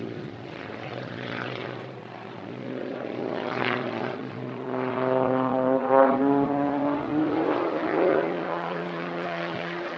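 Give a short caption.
Pitts S-1-11B aerobatic biplane's piston engine and propeller during an aerobatic display.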